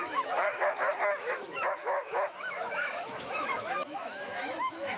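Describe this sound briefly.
A chorus of many harnessed sled dogs barking, yipping and whining together, the calls overlapping without a break: the eager noise of a team waiting to start.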